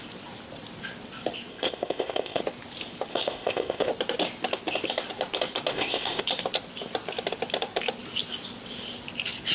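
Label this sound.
tapping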